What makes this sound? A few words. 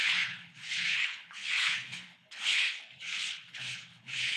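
broom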